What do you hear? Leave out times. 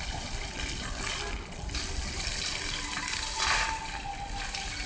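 Floor fountain jets spurting up from nozzles set in wet paving and splashing back down: a steady rush of falling water, with three brief louder surges.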